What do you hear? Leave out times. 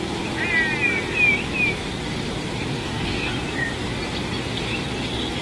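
Birds chirping and calling.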